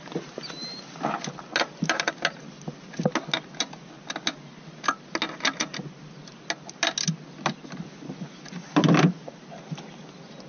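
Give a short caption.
Hand ratchet clicking in short, irregular runs while tightening the hold-down bolts of an ignition coil pack.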